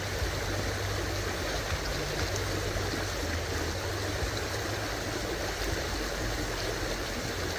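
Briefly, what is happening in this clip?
Steady, even rushing background noise with a few faint ticks.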